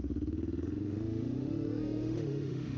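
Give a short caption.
Sport quad (ATV) engine running hard, its pitch rising and falling again and again as the throttle is opened and closed.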